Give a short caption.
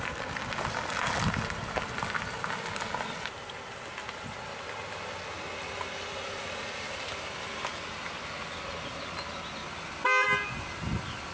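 A car pulls up and comes to a stop.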